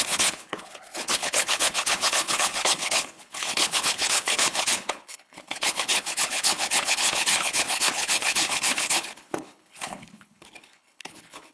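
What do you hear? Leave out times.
Red carrots being grated on a stainless-steel box grater.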